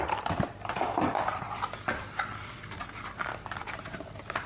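Cardboard knife packaging being handled: scattered rustles and light taps as a folding knife is worked out of its cardboard insert.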